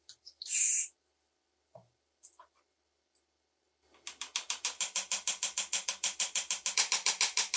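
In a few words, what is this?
welder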